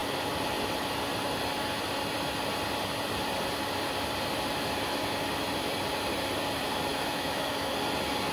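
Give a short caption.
Handheld hair dryer blowing steadily, a rush of air with a faint steady whine from its fan motor.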